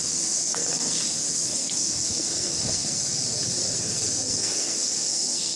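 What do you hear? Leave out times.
Steady high-pitched chorus of insects, with a few short, faint clicks and chirps scattered through it.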